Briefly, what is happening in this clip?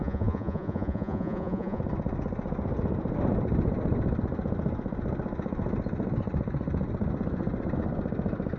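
Small petrol engine of a walk-behind motor hoe running steadily under load while its tines cultivate between sugar beet rows.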